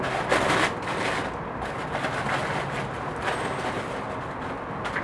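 Soft rustling of shoe-box tissue paper and a cloth dust bag being handled as sandals are taken out, in several short bursts, the loudest about a second in.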